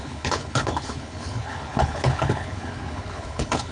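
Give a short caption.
Metal ladle tapping and scraping against a tray and the rim of a pot as chili leaves are pushed into boiling broth, giving irregular sharp clicks in little clusters over a low steady bubbling.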